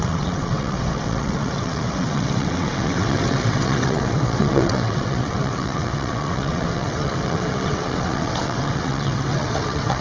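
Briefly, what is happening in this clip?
A vehicle engine running steadily with a low rumble.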